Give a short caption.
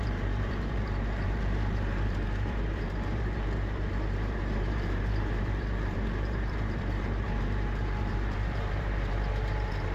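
UTB Universal U650 tractor's four-cylinder diesel engine running steadily under working load, heard from inside the cab as a loud, unchanging deep drone while it pulls a field sprayer.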